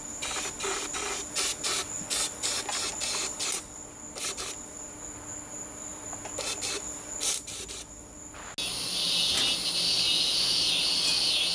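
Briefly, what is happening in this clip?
Electrostatic powder coating gun spraying in many short trigger bursts of air hiss, each starting and stopping sharply, over a steady high whine.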